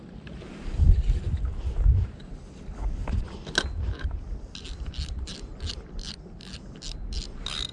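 Fishing reel being cranked, its mechanism ticking evenly about four times a second through the second half. Before that there are a few low thuds of handling.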